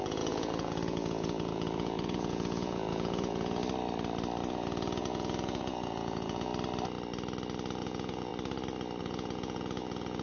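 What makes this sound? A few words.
chainsaw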